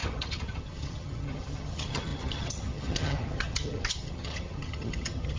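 Irregular small clicks and taps of a small screwdriver working the screws out of a laptop hard drive's metal housing, with the metal housing knocking in the hands.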